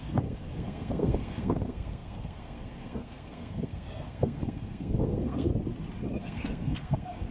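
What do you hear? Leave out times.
Wooden fishing boat under way at sea: water rushing and splashing against the hull, with wind buffeting the microphone in irregular gusts.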